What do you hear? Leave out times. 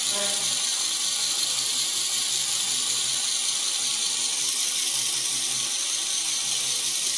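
LEGO Power Functions M motor whirring steadily as it drives the gear train of a LEGO Technic two-legged walking robot, a high, even whir with faint scattered clicks from the plastic mechanism.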